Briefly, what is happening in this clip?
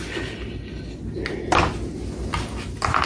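Plastic steering column combination switch with its airbag clock spring handled in gloved hands: scattered clicks and knocks of plastic parts, with rustling between.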